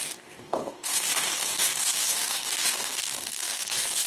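Dry papery skins of an elephant garlic bulb crinkling and crackling as fingers peel it and pull cloves apart. Quieter in the first second, then a near-continuous rustle of small crackles and clicks.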